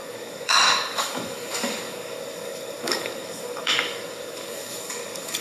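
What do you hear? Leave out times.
A few clinks and knocks of dishes and utensils being handled and set down on a stone countertop.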